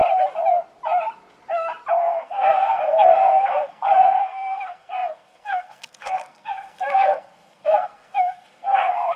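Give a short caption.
A pack of young rabbit dogs baying as they run a rabbit's track.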